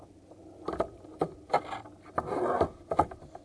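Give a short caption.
A series of sharp knocks and scrapes against the plastic fishing kayak as the angler fights a hooked fish.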